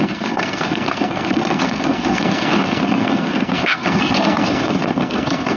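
Hollow plastic ball-pit balls clattering in a plastic paddling pool as puppies scramble through them: many quick, irregular clicks over a steady low rumble.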